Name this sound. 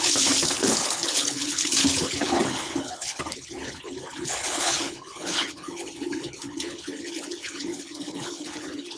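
water splashing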